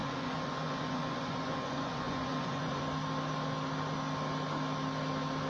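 Steady low hum with a faint high tone over a hiss, from a switched-on desktop computer running on the test bench.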